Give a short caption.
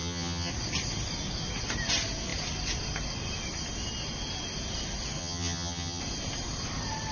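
Steady insect chorus: several constant high-pitched chirring tones over a low background hiss.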